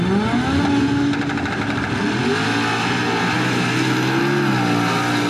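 Sand drag racing vehicles launching down a sand strip: engines revving hard, the pitch climbing near the start and again about two and a half seconds in, holding high, then falling just before the end.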